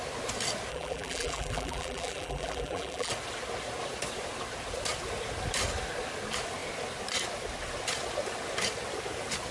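A regular series of sharp knocks, about one every three-quarters of a second, the loudest about six and a half seconds in, over the steady rush of a flowing stream.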